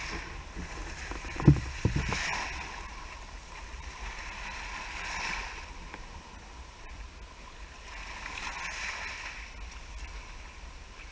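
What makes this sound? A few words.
waves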